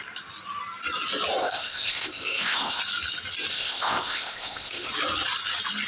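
Potato wedges and a wet tomato-spice masala sizzling and bubbling in a wok. The sound starts about a second in, with a few sharp knocks and scrapes of the spatula.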